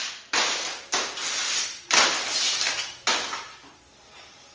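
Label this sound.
crumpled paper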